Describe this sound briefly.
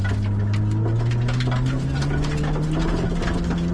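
Mitsubishi Colt 1.6's four-cylinder engine pulling hard under acceleration, heard from inside the cabin, its pitch rising slowly and steadily. Gravel crackles and ticks against the underside of the car throughout.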